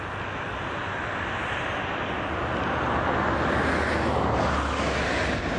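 A motor vehicle passing on the road, its engine and tyre noise growing steadily louder toward a peak about four to five seconds in.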